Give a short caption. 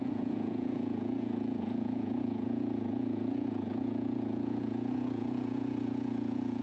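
Motorcycle engine running at a steady pitch while being ridden off-road, holding speed to carry momentum over rough ground.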